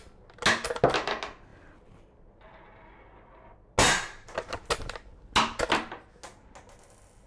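Umarex Legends Cowboy lever-action CO2 BB rifle being fired and cycled. There are sharp metallic clacks as the lever is worked and the cartridge shells eject, and a loud shot about three and a half seconds in, followed by another loud clack and more lever clicks.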